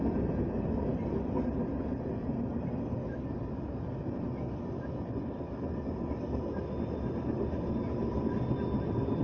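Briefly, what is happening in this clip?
Freight tank cars and covered hoppers rolling past, a steady rumble of wheels on rail.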